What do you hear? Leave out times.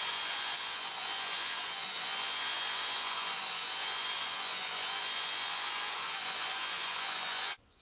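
A cordless drill spins a wire wheel brush against a rusty steel hatchet head: a steady motor whine under the hiss of the wire scrubbing off rust.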